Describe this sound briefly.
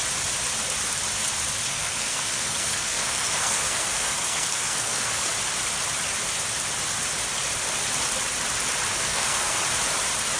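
Torrential rain falling steadily, a dense even hiss of rain on the street, lawns and roofs.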